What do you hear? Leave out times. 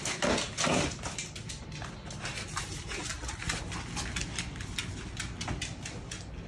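Miniature bull terrier puppy's claws clicking in a quick, irregular patter on a hard laminate floor as she trots around searching.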